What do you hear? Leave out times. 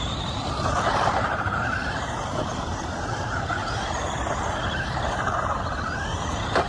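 Two 1/16-scale 4WD electric RC cars (SG1603 and SG1604) driving on asphalt, their motors whining up and down with the throttle over a steady hiss of tyre and road noise.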